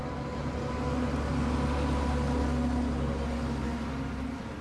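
Jet engines of a twin-engine Airbus A330 airliner climbing away after takeoff: a steady, heavy roar with a few steady tones in it, swelling to its loudest about halfway through, then easing.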